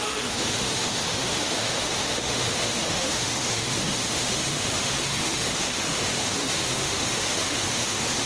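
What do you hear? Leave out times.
Heavy rain pouring steadily onto a flooded street.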